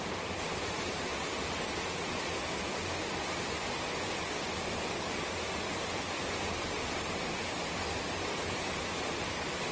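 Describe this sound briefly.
Steady, even hiss like rushing water or static, unchanging throughout and loud enough that no voice comes through.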